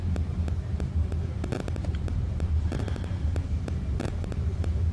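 Low steady hum with many small, irregular clicks scattered through it.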